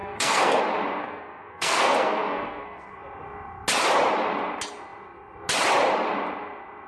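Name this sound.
pistol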